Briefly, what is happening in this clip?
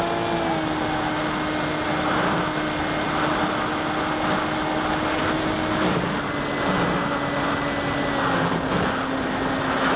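Electric motor and propeller of an AXN Floater Jet RC plane, heard from its onboard camera in flight with wind rushing over the microphone.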